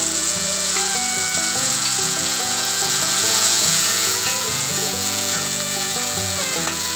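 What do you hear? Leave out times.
Sliced onions, whole spices and garlic-ginger paste sizzling in hot oil in a metal wok, stirred with a metal spatula.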